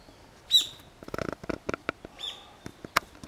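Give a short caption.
Sharp sharp clicks.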